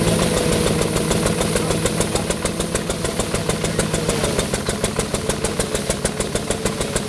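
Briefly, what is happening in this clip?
Single-cylinder Asaa stationary diesel engine running with a steady, even beat, powering a threshing machine as sheaves are fed in, with the machine's hum over it.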